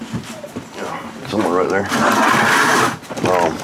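Low, indistinct talking, with a short noisy rustle about two seconds in.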